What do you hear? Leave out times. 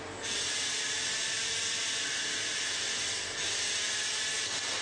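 Steady machine noise from a CNC lorry-beam punching line.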